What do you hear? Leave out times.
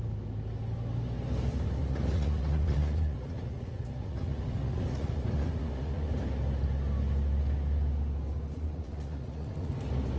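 Scania N230UB bus's five-cylinder diesel engine, heard from inside the passenger saloon as the bus drives. Its low drone swells and eases several times as it pulls and backs off, with road noise and a few knocks and rattles from the bodywork.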